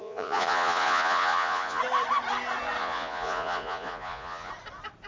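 A man's held sung note breaks off about half a second in. A burst of laughter from several people takes over and slowly fades away over about four seconds.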